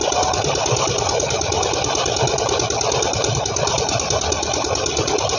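Tubewell pump engine running with a fast, even knocking beat, under the rush of water gushing from the outlet pipe and splashing into the concrete tank.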